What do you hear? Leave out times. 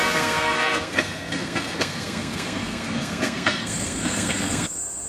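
Freight cars rolling past on jointed track with a clicking, rumbling wheel noise, while the diesel locomotives' multi-tone air horn sounds ahead of them in two long blasts.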